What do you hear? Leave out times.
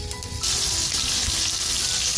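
Cabbage rolls frying in oil in a wide metal pan over a wood fire, sizzling steadily, with the odd click and scrape of a slotted spatula turning them.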